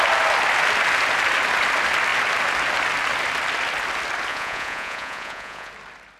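Large audience applauding, dying away from about three and a half seconds in and cutting off just before the end.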